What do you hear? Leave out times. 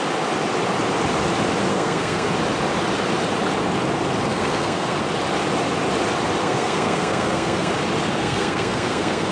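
Mediterranean sea surf, rows of waves breaking and washing over a rocky shore in a steady, continuous rush.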